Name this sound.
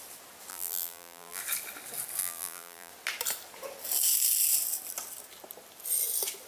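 tea leaves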